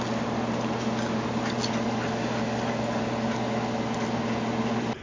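Hot frying oil sizzling with scattered crackles over a steady electrical hum, cutting off suddenly near the end.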